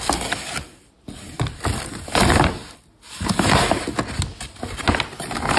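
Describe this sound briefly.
Rustling and handling noise with short knocks, as packaged gift items and a bag are handled, in three stretches that cut off abruptly.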